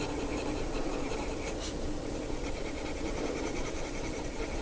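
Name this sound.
coloured pencil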